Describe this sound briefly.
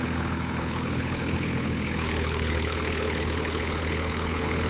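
Powertrac diesel tractor engine working hard as it pulls a loaded trolley through mud.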